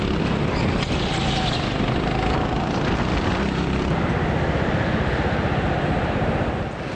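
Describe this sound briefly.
Petrol go-kart engines running in an indoor karting hall, with people talking over them.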